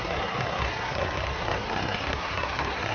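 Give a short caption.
Diesel engines of a Standard and a Sonalika tractor idling steadily with a low, even pulse while the two tractors wait chained together for the tug-of-war pull to start.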